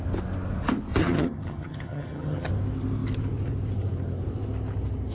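A motor vehicle's engine running steadily nearby, a low hum that grows louder about two and a half seconds in. A few clicks and a louder knock or scrape come in the first second and a half.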